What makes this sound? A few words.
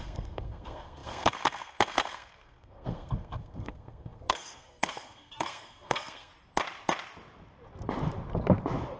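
rifle gunshots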